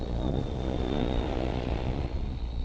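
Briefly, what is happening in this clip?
Wind rumbling on the microphone over beach surf.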